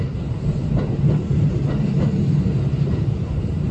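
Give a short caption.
Kintetsu 80000 series "Hinotori" electric train running in along the platform. It gets louder as it draws near and passes close by, wheels clattering over the rail joints under a steady low hum.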